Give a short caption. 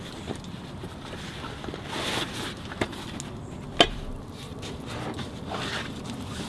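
Camp gear being handled: scattered clicks and knocks.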